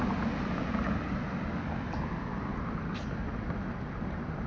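Steady city street traffic noise, a continuous rumble of passing vehicles.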